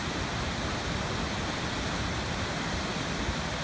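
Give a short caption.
Large waterfall.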